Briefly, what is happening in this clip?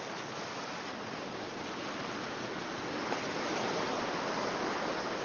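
Ocean surf.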